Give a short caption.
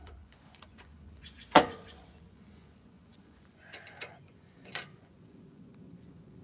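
Steel hand wrenches clinking and clicking on the adjusting bolts of a sawmill's adjustable bed rail, setting an out-of-plumb rail back in line. Scattered short metal clanks.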